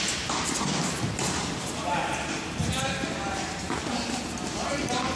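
Tennis balls being struck and bouncing in an indoor tennis hall: a series of sharp, irregular knocks that ring on in the hall's echo.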